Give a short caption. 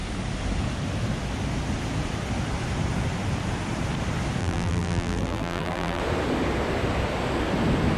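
Waterfall rushing steadily and loudly, likely the Giessbach falls.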